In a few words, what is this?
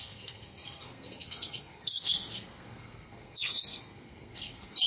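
shama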